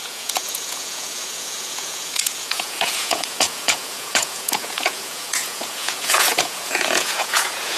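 A run of irregular sharp clicks and ticks over faint room hiss, starting about two seconds in and ending near the end, the first click the loudest.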